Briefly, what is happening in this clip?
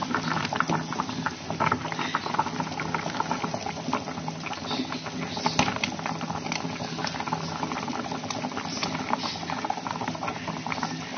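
Chicken broth boiling hard in a pot around a whole chicken on high heat: a steady bubbling crackle, with a few light clicks.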